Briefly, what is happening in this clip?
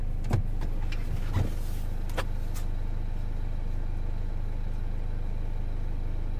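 Renault Master van's diesel engine idling steadily, heard from the cab.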